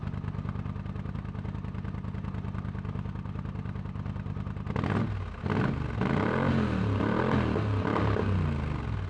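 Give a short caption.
Polaris Sportsman 850 XP ATV's parallel-twin engine idling steadily through an aftermarket slip-on exhaust.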